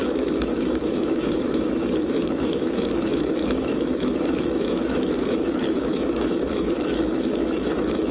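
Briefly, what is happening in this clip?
Steady rush of wind over a camera mounted on a moving road bicycle, mixed with tyre noise on a wet road surface; an even, unbroken noise without pauses.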